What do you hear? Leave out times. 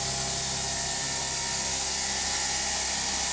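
Daewoo Puma 6G CNC lathe's spindle running empty with a steady whine that changes pitch as the spindle speed is dialed.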